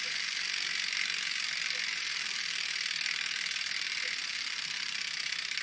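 Freehub of a Sun Ringle Super Boobie rear hub with a dual-pawl system, buzzing steadily as the rear wheel coasts freely: its pawls click too fast to tell apart, giving one continuous ratchet buzz.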